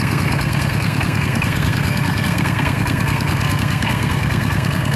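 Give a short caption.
Kubota RT120 two-wheel walking tractor's single-cylinder diesel engine running steadily with an even, rapid beat.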